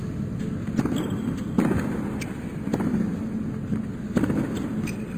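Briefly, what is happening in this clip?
A tennis serve and rally.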